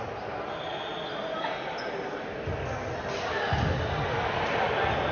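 Low thuds of a ball bouncing on a gym's hardwood floor, several about a second apart in the second half, against indistinct voices echoing in a large hall.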